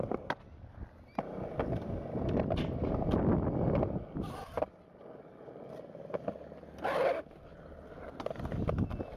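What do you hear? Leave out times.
Skateboard wheels rolling on concrete with a rough rumble, broken by many sharp clacks of the board popping, hitting ledges and landing.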